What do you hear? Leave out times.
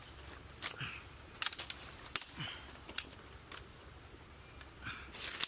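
Dry twigs and branches snapping and crackling as they are broken by hand, with the rustle of dry brush being gathered; repeated sharp snaps come in clusters with short quieter pauses.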